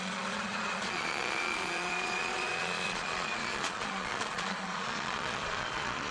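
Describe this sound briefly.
Porsche 997 GT3 Cup race car's flat-six engine at racing speed, heard from inside the cockpit.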